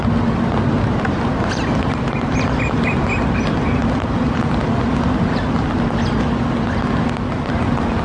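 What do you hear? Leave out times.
Heavy rain falling on a pond's surface.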